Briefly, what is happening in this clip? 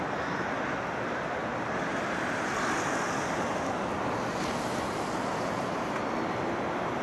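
Steady city traffic noise.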